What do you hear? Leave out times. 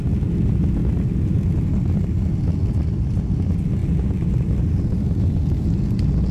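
Steady low rumble of jet engines and rushing air inside an airliner cabin during the climb after takeoff.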